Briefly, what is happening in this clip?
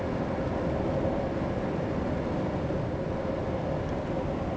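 A vehicle driving steadily through a road tunnel: constant engine and tyre noise with a steady hum, echoing off the tunnel walls.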